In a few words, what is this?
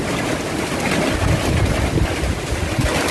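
wind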